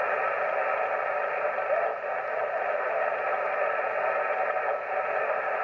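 Steady hiss of strong local interference from a Yaesu FT-897 transceiver's speaker in USB (single-sideband) mode, the S-meter held at S7 to S8 by the noise. The hiss stays even while the receiver is tuned.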